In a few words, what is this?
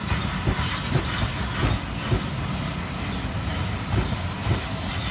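steam train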